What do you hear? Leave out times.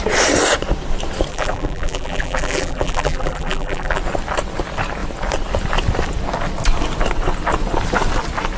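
Close-miked eating of spicy instant noodles: repeated slurping and chewing.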